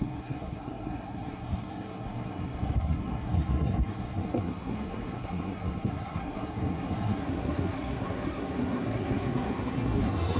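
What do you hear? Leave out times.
N700-series Shinkansen bullet trains rushing through a station at high speed.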